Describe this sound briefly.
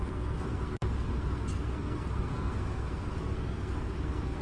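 Scania OmniLink city bus on the move, heard from on board: a steady low rumble of engine and road.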